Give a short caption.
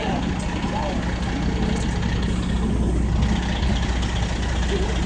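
A fire truck's diesel engine running steadily with a low hum.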